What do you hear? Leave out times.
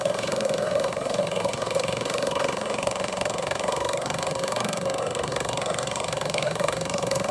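Built Tillotson single-cylinder four-stroke racing engine, newly mounted on a go-kart frame, idling steadily on its first test run.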